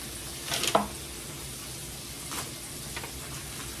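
Plastic packaging and paper rustling and crinkling as they are handled, with a few short sharper crackles, the loudest about a second in.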